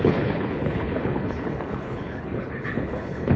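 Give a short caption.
Fireworks going off: several sharp bangs at irregular intervals over a continuous crackle of further bursts.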